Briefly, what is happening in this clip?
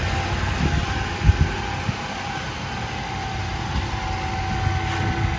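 Honda Acty mini truck's small three-cylinder engine running at low speed.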